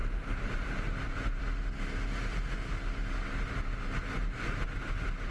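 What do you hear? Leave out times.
Single-cylinder engine of a 2009 Yamaha WR250X supermoto with an FMF Q4 exhaust, pulling at freeway speed under heavy wind rush.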